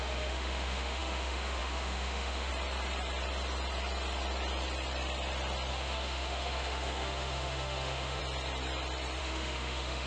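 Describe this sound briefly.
Diesel tractor engine running hard and steady under heavy load as it drags a weighted sled.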